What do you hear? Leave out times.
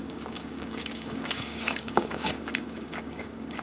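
Eating by hand: chewing and biting into whole chicken curry, with scattered short crunches and clicks as the chicken is pulled apart with the fingers, over a steady low hum.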